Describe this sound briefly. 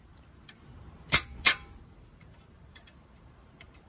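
A spanner working the 12 mm bolts of a Suzuki Jimny's front brake caliper: scattered sharp metallic clicks and taps of the tool on the bolt and caliper.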